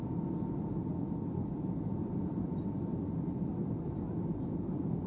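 Steady roar of an Airbus A320-214's CFM56 engines and rushing air, heard inside the passenger cabin on the approach to landing, with a faint steady whine above it.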